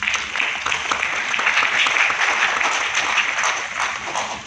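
Audience applauding: dense clapping that starts abruptly and thins out to a few last separate claps near the end.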